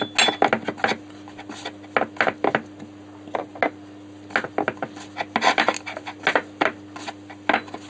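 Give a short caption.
Hands folding and kneading soft bread dough in a ceramic mixing bowl, with irregular sharp clicks and knocks against the bowl.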